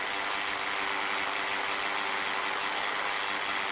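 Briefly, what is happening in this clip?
Parkside PFBS 160 B2 rotary multi-grinder running at about 20,000 RPM with a cut-off disc.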